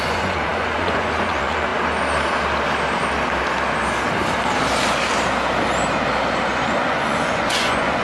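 Coast Guard response boat running past at speed: a low engine hum under a steady rush of water from its wake, with a brief louder hiss near the end.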